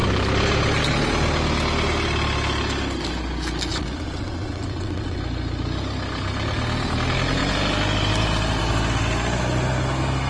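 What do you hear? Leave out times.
Car engine and road noise while driving, the engine note rising and falling as the speed changes.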